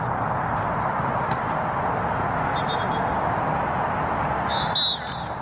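Steady outdoor noise haze, with a faint high whistle tone about two and a half seconds in and then one short, sharp referee's whistle blast about four and a half seconds in, the loudest sound.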